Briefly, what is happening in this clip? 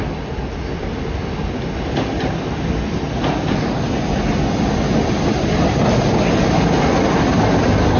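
New York City subway train running along the track.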